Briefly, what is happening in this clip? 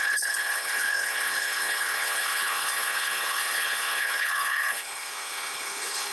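Warco WM180 mini lathe running, turning a 12L14 steel bar at a 0.5 mm depth of cut: a steady motor and gear whine with the hiss of the cut on top.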